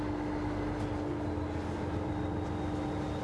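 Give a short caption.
Fishing boat's engine and deck machinery running steadily: a constant hum over a low rumble.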